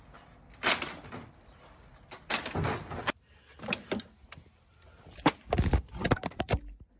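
Old weathered wooden playset boards being broken apart, cracking and knocking in several loud bursts. About five and a half seconds in, the phone falls and tumbles against the wooden frame, giving the heaviest thumps and a clatter before things go quiet.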